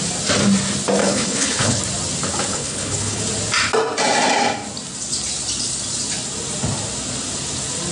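Metal kitchenware clattering and knocking while soaked freekeh is strained of its water: a few knocks in the first two seconds and a louder clatter about four seconds in, then a steady low hiss.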